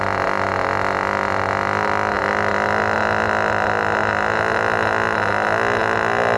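Cox .020 model glow engine running steadily, just started, with a constant high buzz that slowly grows louder.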